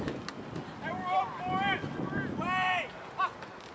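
Shouting voices on a soccer field: a string of short, high calls between about one and three and a half seconds in, over wind rumbling on the microphone.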